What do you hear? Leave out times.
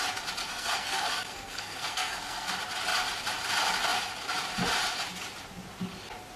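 Cardboard box packaging being handled and opened by hand.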